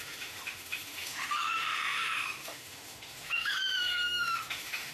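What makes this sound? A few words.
rat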